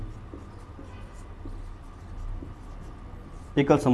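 Marker pen writing on a whiteboard: faint rubbing strokes as a word is written out by hand.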